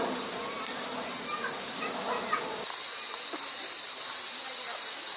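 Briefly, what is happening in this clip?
Night insects trilling steadily and high-pitched.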